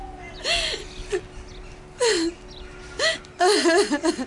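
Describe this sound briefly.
A woman sobbing.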